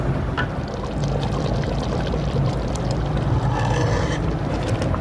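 A ladle stirring thick curry sauce in a stainless steel pot, lifting it and letting it pour back, with a few light metal clinks. A steady low hum runs underneath.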